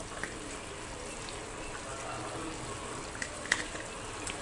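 Sardine curry gravy simmering in an aluminium pot, with small wet plops and splashes as pieces of sardine are slipped into it one by one. One sharp click about three quarters of the way through.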